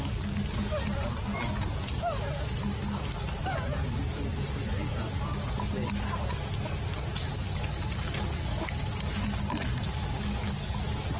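Steady high-pitched drone of insects in tropical forest, with faint short squeaks scattered through and a brief click about nine seconds in.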